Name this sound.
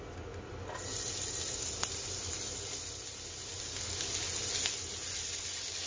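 frying onion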